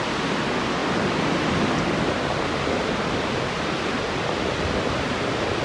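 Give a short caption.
Pacific Ocean surf breaking on a sandy beach: a steady, continuous rushing wash.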